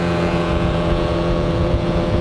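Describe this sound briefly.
Yamaha 9.9 outboard motor running at a steady, high cruising speed on a small boat, heard close from the transom, with the rush of the wake underneath.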